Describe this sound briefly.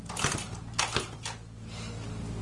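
1975 Honda CB125S single-cylinder four-stroke engine running rough as the throttle is worked, its low running note broken by a string of loud, irregular pops and sputters. These are misfires, which the owner had narrowed down to the plug, points, condenser or coil.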